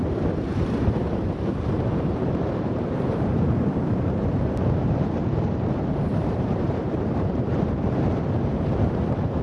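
Wind buffeting the microphone: a steady low rumble with no clear events in it.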